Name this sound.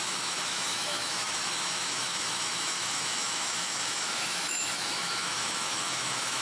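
hair clipper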